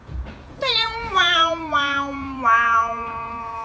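A person's long, drawn-out wordless vocal sound. It slides down in pitch for about two seconds, then holds steady on one low note until near the end.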